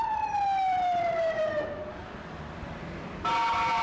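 Emergency vehicle siren sweeping down in pitch for about two seconds. After a short lull, a steady horn of several notes sounds from about three seconds in.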